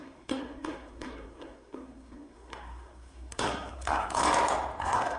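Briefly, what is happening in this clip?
Dry crunching and chewing of a mouthful of white chalk, picked up close by a clip-on microphone: quick runs of sharp, crisp crunches.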